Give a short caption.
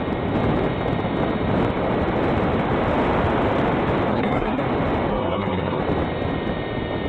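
Onboard sound of an HK Fox foam RC motor glider in powered flight: its electric motor and propeller whining steadily, under heavy wind noise on the model's camera microphone.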